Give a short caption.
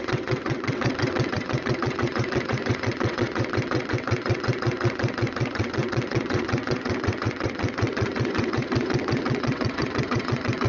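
Petter PAZ1 single-cylinder diesel engine running just after a hand-crank start, with a steady, even beat of firing strokes.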